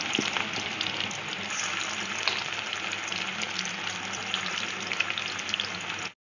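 Sesame-coated chicken pakoda pieces deep-frying in hot oil in a kadai: steady sizzling with scattered small crackles. It cuts off abruptly near the end.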